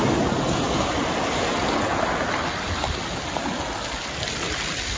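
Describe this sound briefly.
Small sea waves breaking and washing up over a beach of smooth black pebbles.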